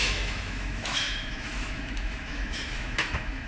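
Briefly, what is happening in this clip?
Hot-air heat-shrink tunnel oven with its wire-mesh conveyor running.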